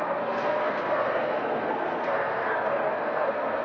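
Steady din of many voices and dogs barking, echoing through a large indoor hall.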